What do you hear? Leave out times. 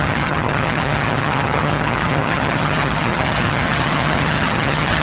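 Steady rush of wind buffeting the microphone, mixed with the running of a motorcycle being ridden along a road.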